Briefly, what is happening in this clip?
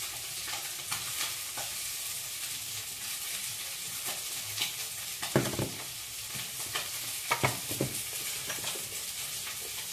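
Steady sizzling hiss of cooking oil frying in a wok on a gas stove, broken by scattered sharp clicks and taps as spices are handled over a steel bowl.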